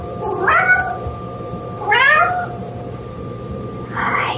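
Domestic cat meowing three times, the first two calls rising in pitch and the third softer, near the end: a cat coming up to its owner and "talking" to her.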